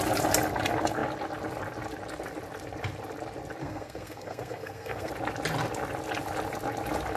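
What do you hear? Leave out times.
A pot of meat stock bubbling on the boil, a steady noise with a few faint clicks.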